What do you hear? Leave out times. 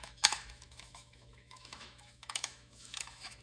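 Plastic night-light housing being worked apart by hand: irregular clicks, creaks and scraping of plastic parts, with a few sharper snaps.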